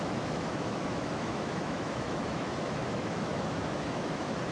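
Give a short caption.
Whitewater rapids rushing loudly and steadily over a boulder-strewn ledge, an unbroken wash of water noise.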